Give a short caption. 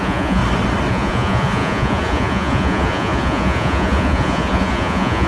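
Steady low rumble with a faint hiss: the background noise of the hall, with no distinct events.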